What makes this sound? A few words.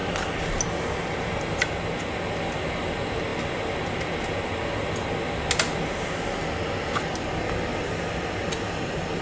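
fan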